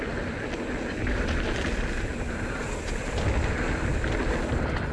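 Wind rushing over the microphone of a mountain bike speeding down a dirt downhill trail, with tyre roar and the bike's parts rattling and clicking over the bumps.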